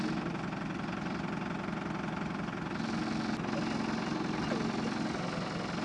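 Ford truck engine running steadily at low revs, close by.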